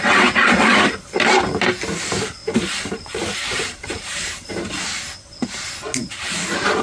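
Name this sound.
wood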